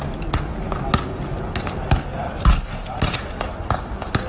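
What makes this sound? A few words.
football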